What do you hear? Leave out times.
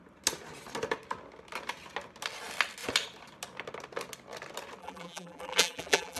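Hands opening a makeup product's packaging: irregular crinkling, clicking and snapping.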